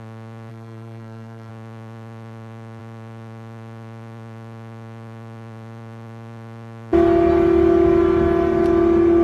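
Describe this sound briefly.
A steady, unchanging low hum held at one pitch.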